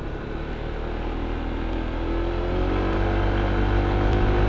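Honda ADV 160 scooter's single-cylinder engine pulling steadily uphill through its CVT, its pitch rising gradually over the second half as the revs build.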